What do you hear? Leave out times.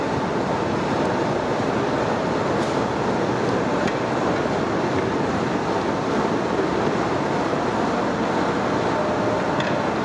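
Steady rushing noise of a large pot of biryani liquid boiling hard over a wood fire while a long ladle stirs it, with a few faint clicks.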